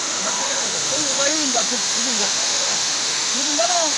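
Waterfall water rushing steadily over rocks, a constant hiss, with people's voices calling out over it.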